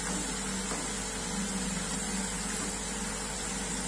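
Chakli deep-frying in hot oil: a steady sizzle of bubbling oil. The bubbling has not yet died down, the sign that the chakli are not yet fully fried.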